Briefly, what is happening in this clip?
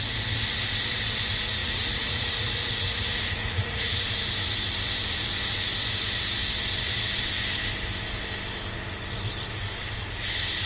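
Honda TRX400EX quad's single-cylinder four-stroke engine running under way, with wind and gravel-road noise over a helmet-mounted camera.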